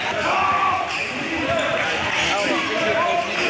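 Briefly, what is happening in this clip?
Basketball being dribbled on a hardwood gym floor during a game, with voices of players and onlookers echoing in a large hall.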